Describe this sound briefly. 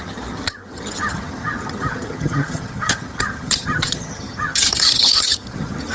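Knife splitting a dry yucca stalk lengthwise and shaving it flat: scattered sharp clicks and several short bursts of crackling, tearing fibre.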